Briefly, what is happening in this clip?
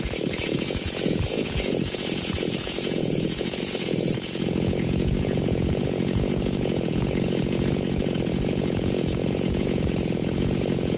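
Husqvarna 385XP two-stroke chainsaw engine running on its first start after a rebuild, being heat-cycled and bench-tuned.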